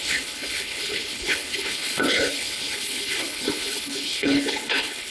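A steel spoon stirring and scraping a spiced onion-tomato masala frying in a stainless steel pot: a steady sizzle with a few louder scrapes against the pot, about two seconds in and twice near the end. The chili and coriander powders are being fried until their raw smell cooks out.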